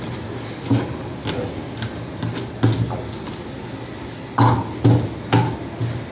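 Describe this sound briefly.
A wooden spoon knocking and scraping against a non-stick frying pan while it stirs a stiff, thick dough of white glue and cornstarch. The knocks are irregular.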